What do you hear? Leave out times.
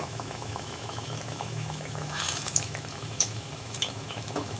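Thekua deep-frying in hot oil in a kadhai: a steady sizzle with scattered crackles, and light clicks as a steel spoon turns the cakes.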